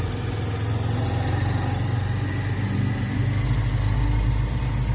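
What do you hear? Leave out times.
Motorcycle engine of a Philippine tricycle (motorcycle with sidecar) running steadily with a low drone while riding, heard from aboard with road noise.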